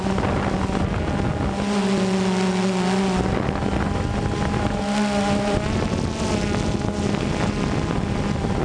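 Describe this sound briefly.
Multirotor camera drone's electric motors and propellers buzzing steadily.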